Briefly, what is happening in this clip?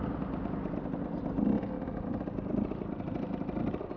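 50cc motorcycle engine.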